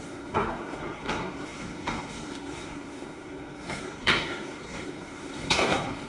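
Several separate sharp clatters and knocks at irregular intervals, the loudest about four and a half seconds in, over a steady low hum.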